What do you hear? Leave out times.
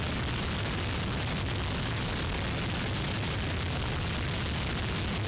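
Harsh noise recording: a dense, unbroken wall of distorted static at a constant loud level, a low rumble under a bright hiss, with no pauses or changes.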